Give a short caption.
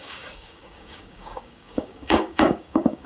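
Gloved hands handling a sneaker.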